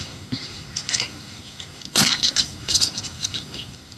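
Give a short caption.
Sheets of paper and a box of flashcards being handled.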